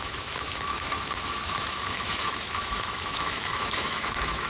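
Light rain pattering, with scattered sharp drops over a faint, even hiss.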